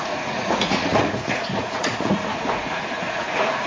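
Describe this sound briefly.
Steady household hum.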